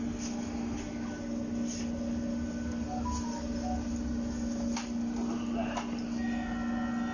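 Busy underground station: a steady low hum, passengers' footsteps and voices passing by, and from near the end the steady whine of a Berlin U-Bahn train's electric motors at the platform.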